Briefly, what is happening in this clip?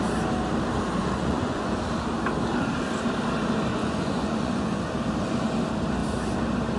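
JCB 3DX Super backhoe loader's diesel engine running steadily under load while its backhoe arm digs.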